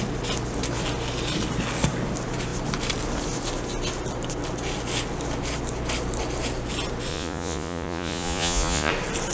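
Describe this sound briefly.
Knife strokes separating a thick bison hide from a hanging carcass as the hide is pulled down.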